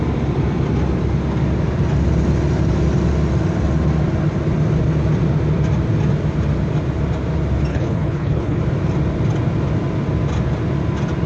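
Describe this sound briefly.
Steady road and engine noise inside the cabin of a car driving at speed: an even low rumble of tyres and engine, with no sharp events.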